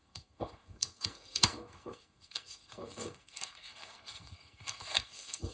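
Paper stickers handled by hand on a planner page: faint, irregular crinkling, rustling and light ticks as a sticker is pressed down and picked at between the fingers.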